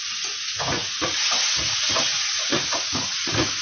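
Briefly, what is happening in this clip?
Chicken wings sizzling in hot oil in a nonstick frying pan, a steady hiss.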